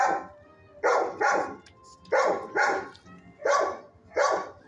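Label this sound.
dog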